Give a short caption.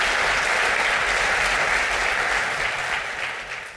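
A large audience applauding.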